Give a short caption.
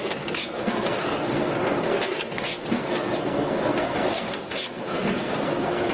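C-Pack VAC 929 net bagging machine running: a continuous mechanical clatter full of sharp clicks.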